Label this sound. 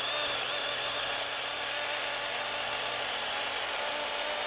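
chainsaw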